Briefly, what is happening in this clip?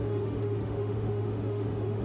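Steady machine hum, a low drone with a fixed higher tone over it, with a few faint clicks scattered through it.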